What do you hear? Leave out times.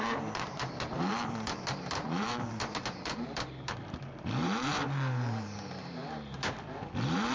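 BMW M car exhausts revved hard again and again, the pitch swinging up and down, with rapid pops and crackles on the overrun.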